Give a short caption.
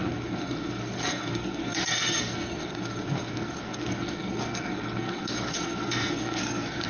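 Shrimp being stirred in a metal pan with a metal utensil, scraping and clinking against the pan while the shrimp sizzle, over a steady low hum.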